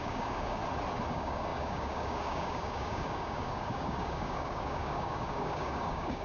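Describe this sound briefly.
Passenger train running on the rails, heard from a carriage window: a steady rumble of wheels and running gear.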